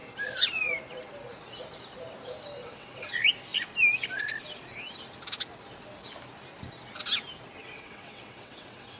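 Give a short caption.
Small birds chirping and singing in short gliding phrases throughout.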